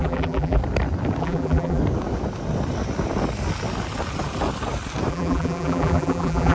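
Wind buffeting the microphone on a moving vehicle, a dense, gusty rumble over engine and road noise.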